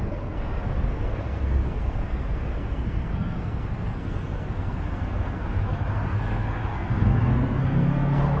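Steady street traffic noise from passing and queued cars. About seven seconds in, a vehicle engine's low hum comes in and grows louder.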